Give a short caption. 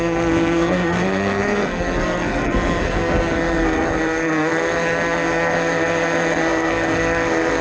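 Radio-controlled monster truck's motor running at a steady pitch while the truck waits.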